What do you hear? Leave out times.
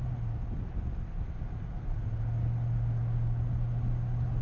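Car running along a road, heard from inside the car: a steady low engine drone over tyre rumble.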